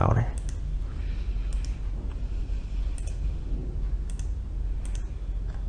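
A few faint, isolated clicks, about five spread over several seconds, over low room noise and a steady hum, after a last brief bit of speech at the very start.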